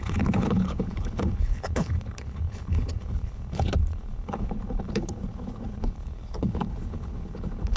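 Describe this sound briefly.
Irregular small plastic clicks, knocks and rattles from handling a car's instrument cluster and plugging its wiring connectors back in.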